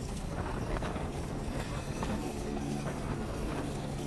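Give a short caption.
AgustaWestland turbine helicopter running at full power for takeoff: a high turbine whine over the heavy beat of the rotor as it lifts off the pad.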